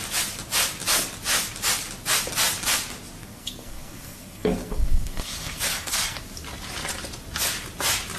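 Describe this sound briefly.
Hand spray bottle misting houseplants.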